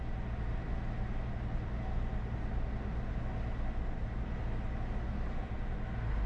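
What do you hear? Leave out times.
Mercedes-Benz bus driving along an open road, heard from the driver's seat: a steady low engine drone with tyre and road noise.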